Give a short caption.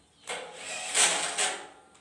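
Handheld cordless drill run in short bursts while fastening a fender to a mini jeep's frame.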